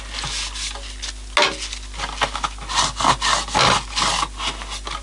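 Cloth and a pointed metal pick rubbing and scraping at the plastic case of a 1960s transistor radio, working grime off it in short uneven strokes, with one sharp tap about a second in.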